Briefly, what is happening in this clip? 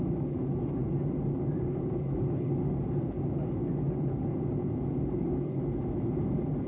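Steady cabin drone inside a jet airliner during descent: engine and airflow noise, heavy and low, with a faint steady high tone.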